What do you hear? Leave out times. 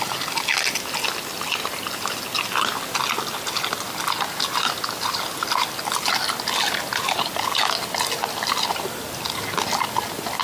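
American Staffordshire Terrier chewing and licking a small fish, with many irregular wet crunches and smacks.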